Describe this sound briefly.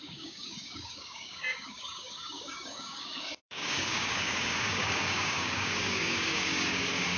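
Road traffic.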